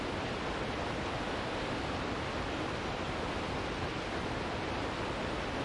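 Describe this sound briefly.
A ninety-foot waterfall pouring steadily over rock: a deep, even rush of falling water with no change.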